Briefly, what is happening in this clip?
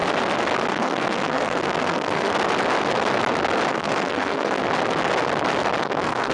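Steady rush of wind and road noise on a microphone mounted outside the cab of a moving fire engine (pump tender), even and unbroken, with no siren tone heard.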